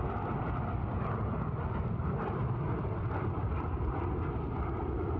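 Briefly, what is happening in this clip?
Jet engines of a widebody airliner at takeoff thrust: a loud, steady rushing noise with a deep low end.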